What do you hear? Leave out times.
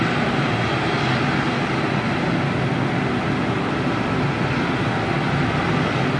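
ATR 72-600 turboprop engine running at ground idle with its propeller turning, a steady drone with a faint high whine, during pushback.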